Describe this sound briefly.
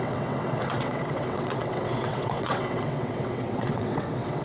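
Irregular sharp clicks and taps over a faint, steady low hum.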